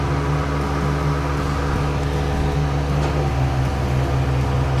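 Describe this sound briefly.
Steady mechanical hum of a running machine, holding one pitch with a stack of overtones and no change in level.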